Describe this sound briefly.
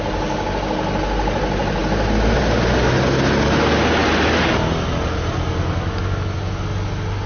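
Scania R580's V8 diesel hauling a heavy lowboy load uphill.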